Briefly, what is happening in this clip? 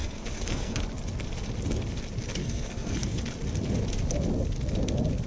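Wind rumbling on the microphone of a body-worn camera moving along a gravel trail, over a continuous fine crackle of gravel.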